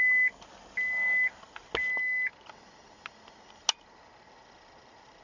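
2000 Acura TL's dashboard warning chime beeping with the ignition switched on. It gives three beeps, each a steady high tone about half a second long, one a second, then stops. A single sharp click comes about three and a half seconds in.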